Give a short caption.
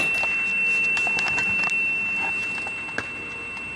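Kenwood TS-120S receiver giving a steady, high beat-note tone over a light hiss: the weak carrier of a homebrew Arduino AD9850 DDS VFO picked up at 7.025 MHz. A few sharp clicks sound over it.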